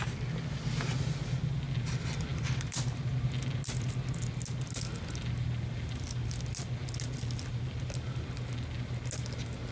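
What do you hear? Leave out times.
A raw chicken egg being tapped and cracked by hand against a foam plate: about ten sharp taps and small shell cracks at irregular intervals. A low steady hum runs underneath.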